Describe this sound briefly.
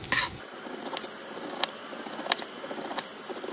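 A knife slicing down through the skin of a whole pineapple, a soft scraping crunch with a few sharp, scattered clicks.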